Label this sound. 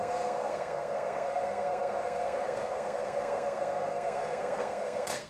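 blackboard motor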